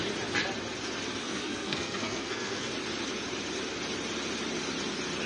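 Kaishan KG420 down-the-hole drill rig running steadily, its engine and hydraulics moving the drill boom as the control levers are worked, with a couple of sharp clicks just after the start.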